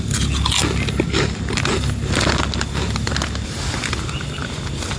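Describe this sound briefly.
Plastic bags and a foil food sachet being handled, giving scattered crinkles and crackles.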